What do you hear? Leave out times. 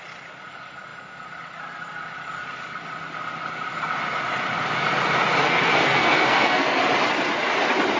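Diesel-electric locomotive and passenger carriages passing at speed.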